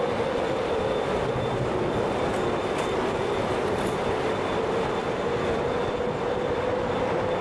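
Steady road and engine noise of a vehicle driving through a road tunnel, an even drone with a constant hum running through it.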